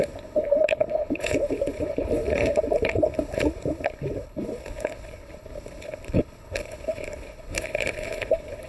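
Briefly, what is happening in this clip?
Underwater sound of a gold sniper working a streambed by hand: gravel scraping and pebbles clicking against each other, over a steady hum.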